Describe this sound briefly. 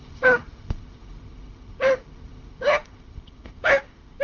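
Scent hound baying in short barks.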